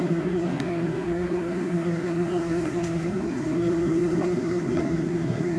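A machine running steadily: an even hum holding one pitch, over a lower rumble that swells and fades every second or so.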